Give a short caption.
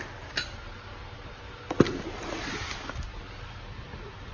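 Snap-off utility knife slicing through packing tape and cardboard on a shipping box: scattered short clicks and scrapes.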